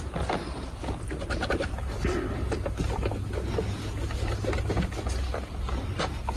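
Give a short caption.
Microfiber towel rubbing over the glossy plastic housing of a Hyundai Palisade side mirror, a soft irregular wiping sound with scattered light clicks. A few sharp knocks stand out.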